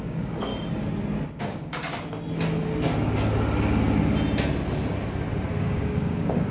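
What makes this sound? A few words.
utensils on tray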